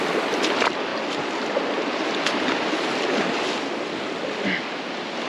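Steady rushing of a fast-flowing river over rocks, with a few faint clicks.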